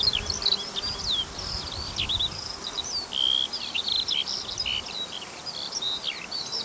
ERM fieldwork -Pagari, open field
waiting for a mine explosion
Ida-Virumaa, Estonia, 2 July 2010